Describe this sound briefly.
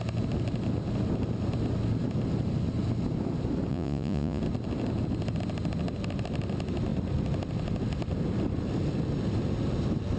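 Motorcycle engine running under way with wind noise on the bike-mounted microphone.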